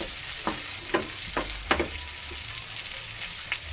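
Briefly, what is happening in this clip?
Red chilies, shallots and garlic sizzling in hot oil in a non-stick frying pan.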